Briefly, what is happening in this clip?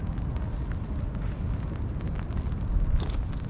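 Rain falling: a steady hiss full of scattered sharp drips and ticks over a low rumble.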